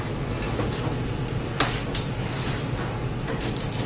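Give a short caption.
Coffee vending machine being turned around by hand on a stainless-steel workbench: a few scattered knocks and scrapes over a steady low hum.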